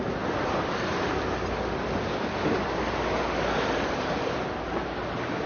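Steady rushing noise with a low hum from a passenger ferry's engine and churning water alongside the hull, the low hum easing off about halfway through.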